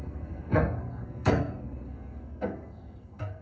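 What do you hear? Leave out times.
Metal knocks and clanks from hands working on the housing of a large chopper machine, about seven sharp hits.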